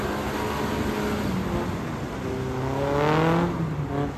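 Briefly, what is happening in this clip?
A 4x4 off-road vehicle's engine revving.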